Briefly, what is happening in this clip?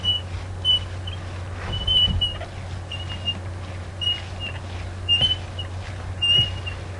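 Paint roller on an extension pole squeaking in short, high chirps of steady pitch, about a dozen in uneven groups, as it is worked over the wall. A low steady hum runs underneath.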